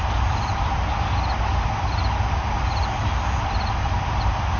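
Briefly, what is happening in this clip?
Steady hiss and low hum of the Apollo mission radio audio loop between transmissions.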